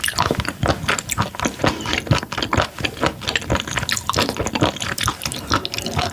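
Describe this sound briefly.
Close-miked, wet, crunchy chewing of raw spoon worm (gaebul), a dense run of quick crisp clicks and squelches.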